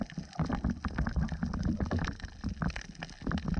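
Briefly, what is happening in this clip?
Water sloshing and gurgling around a diver's camera as it moves at the surface and under water, with many irregular small clicks and knocks.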